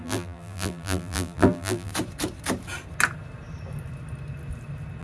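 A quick run of about a dozen sharp knocks, roughly four a second, then a single knock a couple of seconds later.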